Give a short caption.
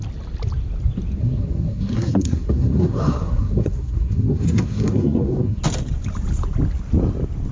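Wind buffeting the microphone over the water noise of a small paddle boat drifting on a lake, with scattered knocks and rustles.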